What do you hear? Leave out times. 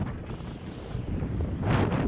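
Wind rushing over the microphone of a camera on a mountain bike riding fast downhill on a dirt trail, with tyres on dirt and the knocks and rattles of the bike over rough ground.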